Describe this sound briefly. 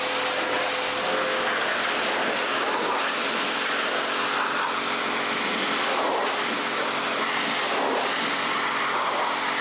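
Pressure washer running steadily with its water jet hissing against the van's bodywork.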